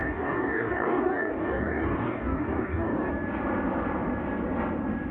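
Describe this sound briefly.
Jet airliner passing high overhead.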